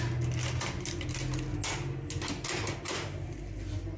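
Sharp metallic clicks, about six at irregular intervals, from a key being turned in a steel gate's multi-bolt mortise lock, the lock bolts clacking as they slide.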